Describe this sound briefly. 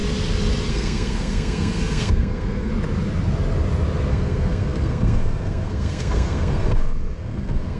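Steady low rumble inside a pickup cab.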